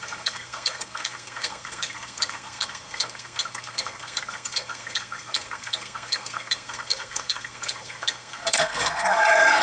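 Plastic ball clock's motor-driven ball-lifting mechanism ticking steadily, about three clicks a second. Near the end a sharp loud clack is followed by a louder, rising clatter.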